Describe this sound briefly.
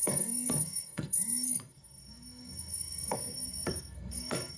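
Smartphone alarm ringing.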